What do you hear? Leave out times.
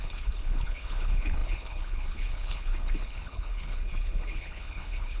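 Kayak being paddled: water swishing and lapping at the bow, with small drips and splashes from the paddle blades, over a fluctuating low rumble of wind on the microphone.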